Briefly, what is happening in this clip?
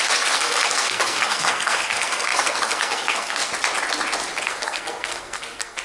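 Guests applauding.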